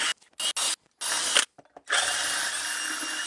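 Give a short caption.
Ridgid cordless drill spinning a twist bit into pine board, drilling pilot holes in a rapid string of short bursts.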